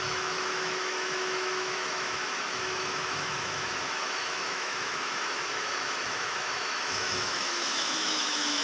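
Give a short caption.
Homemade table saw, a circular saw mounted under a wooden table, running steadily with a high motor whine.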